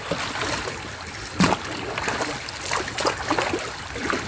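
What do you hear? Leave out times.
Stream water running and trickling through a beaver dam, with scattered sharp splashes and knocks as sticks and mud are raked out of the dam.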